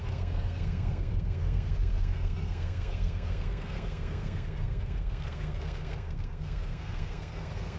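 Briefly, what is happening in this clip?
Heavy rain and gusting wind beating on a car, heard from inside the cabin as a dense, loud rush.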